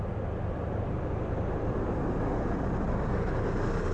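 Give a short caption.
A road vehicle passing by.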